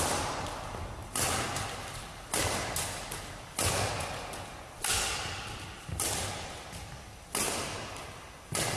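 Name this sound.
badminton racket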